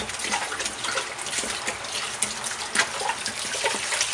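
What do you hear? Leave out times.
Tap water running into a metal pressure cooker pot in a sink, splashing onto chunks of raw beef. The stream is steady and grows a little louder over the stretch.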